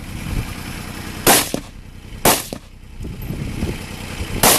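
Three rifle shots from an AR-15-style semi-automatic rifle during an IPSC stage run: two about a second apart, then a third about two seconds later. Each sharp crack is followed by a short echo.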